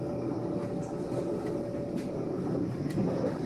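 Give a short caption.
Running noise of an S-Bahn train heard from inside a moving car: a steady rumble of wheels on rail with a few faint clicks.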